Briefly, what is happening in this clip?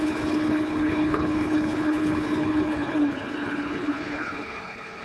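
Behringer HBP360A automatic bandsaw running.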